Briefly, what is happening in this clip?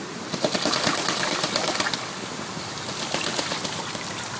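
Ducks splashing in the shallow water of a plastic paddling pool.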